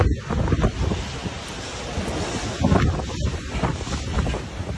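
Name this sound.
wind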